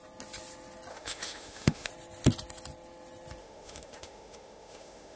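A few scattered faint clicks and knocks, the two loudest about one and a half and two seconds in, over a faint steady hum.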